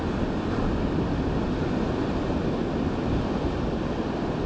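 Ocean surf breaking and washing over a rocky shore as a steady rush, with wind buffeting the microphone.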